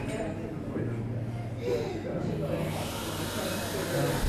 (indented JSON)
{
  "title": "The View Bar & Cafe, Den Cres, Teignmouth, UK - The View Bar & Cafe, Teignmouth.",
  "date": "2017-09-08 12:12:00",
  "description": "The View is a relatively new building on Teignmouth sea front. The accousics are quite soft as there are sofas and easy chairs in the cafe. Recorded on a Zoom H5.",
  "latitude": "50.55",
  "longitude": "-3.49",
  "altitude": "4",
  "timezone": "Europe/London"
}